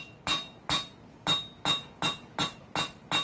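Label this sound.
hammer on anvil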